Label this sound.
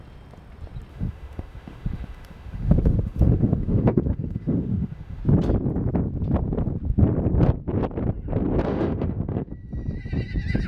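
horse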